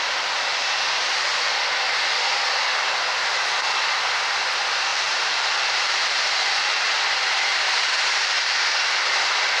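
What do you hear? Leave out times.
Boeing 787-8's Rolls-Royce Trent 1000 turbofans at take-off thrust during the take-off roll and lift-off.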